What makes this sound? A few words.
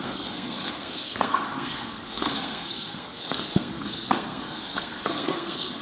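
tennis ball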